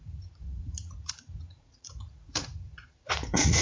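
Laptop keyboard keys being pressed: a few separate clicks, one louder than the rest, over a low hum. Near the end comes a louder rushing noise with low thumps.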